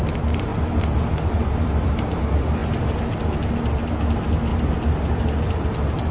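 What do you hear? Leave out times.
Hands handling plastic skincare packaging.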